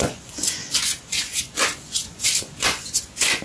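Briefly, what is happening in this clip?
A deck of oracle cards shuffled by hand, overhand.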